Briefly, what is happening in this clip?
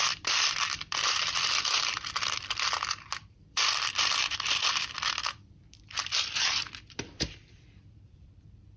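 Loose plastic LEGO pieces clattering and rattling as a hand sifts through a tray of them.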